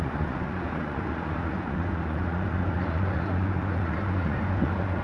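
Ship's deck crane running with a steady low hum while it lowers a suspended truck; the hum grows stronger about two seconds in.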